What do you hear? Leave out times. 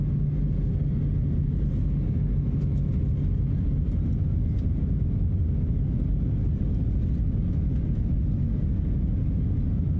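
Airbus A320 cabin noise in flight: the steady low rumble of the engines and the air rushing past the fuselage.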